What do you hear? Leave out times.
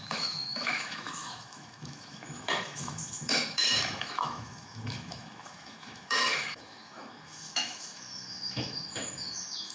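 A spoon stirring soft, creamy dumplings in a glass mixing bowl, with scattered clinks and scrapes of the spoon against the glass.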